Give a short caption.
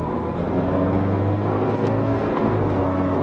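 Jaguar XE 20d's 2.0-litre four-cylinder turbodiesel pulling steadily under acceleration, heard inside the cabin with tyre and road noise. The engine has good power.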